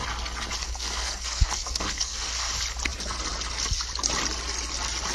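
Doberman splashing in a shallow plastic kiddie pool, snapping at a hose's water stream: the steady spray of the hose water with irregular splashes from its mouth and legs in the water, one harder splash about one and a half seconds in.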